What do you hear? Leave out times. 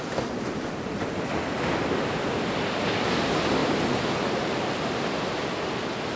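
Surf washing on a sandy beach.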